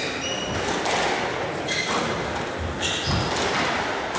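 Squash rally: the ball cracks off the rackets and walls about once a second, with sneakers squeaking on the wooden court floor, in an echoing hall.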